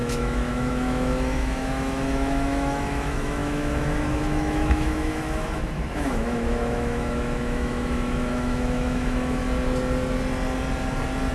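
BMW E36 320i race car's 2.0-litre straight-six heard from inside the cabin, pulling hard uphill with the revs climbing steadily. It shifts up once about halfway, the pitch dropping sharply before climbing again, and the engine note falls away near the end.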